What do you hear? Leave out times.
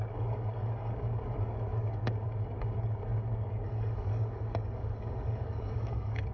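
A bicycle rolling along a paved path, heard through a handlebar-mounted action camera: a steady low rumble of tyres and frame vibration, with scattered small clicks and rattles.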